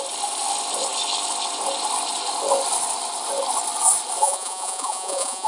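Single-hole steam wand of a Barsetto BAE02 espresso machine hissing steadily into a pitcher of milk as the milk is textured, with several short, louder high hisses scattered through.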